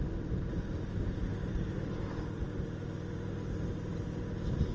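Honda VT750S V-twin motorcycle engine running steadily while the bike cruises along the road, heard from the rider's seat.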